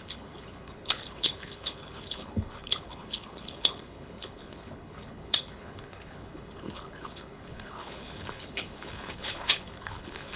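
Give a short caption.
Biting and chewing Mexican street corn on the cob: irregular sharp crunches as kernels are bitten off the cob, with chewing between bites.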